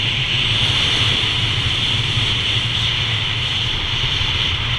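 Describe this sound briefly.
Wind rushing over the camera microphone, mixed with the hiss of sliding fast over groomed snow at around 20 mph.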